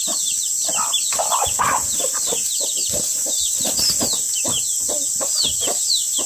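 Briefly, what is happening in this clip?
Chickens clucking.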